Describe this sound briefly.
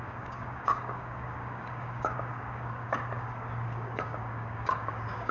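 Pickleball rally.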